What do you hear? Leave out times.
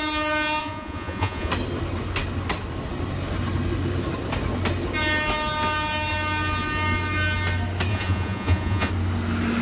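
Philippine National Railways locomotive-hauled train sounding its multi-tone air horn in six long blasts, the last one weaker, as a warning for the level crossing.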